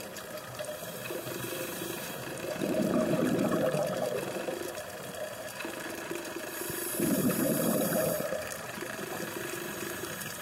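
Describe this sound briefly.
Scuba diver breathing through a regulator underwater: a brief inhalation hiss.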